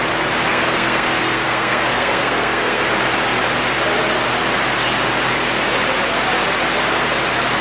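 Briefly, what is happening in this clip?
Steady hiss with a faint low hum underneath, unchanging throughout: background noise of the room and sound system with no one speaking.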